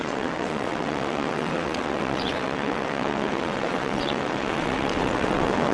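Airbus A350-1000's two Rolls-Royce Trent XWB turbofans heard in flight as a steady, rushing jet noise, growing a little louder near the end as the airliner banks toward the listener.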